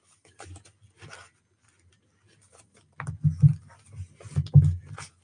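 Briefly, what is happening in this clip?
Paper being handled and pressed flat by hands on a wooden desk: scattered rustles and small clicks.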